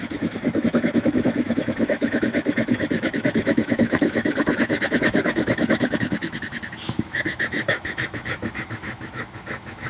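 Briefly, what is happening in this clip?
Graphite pencil scratching on paper in rapid back-and-forth shading strokes, filling in a drawn circle; the strokes thin out and come more separately at times.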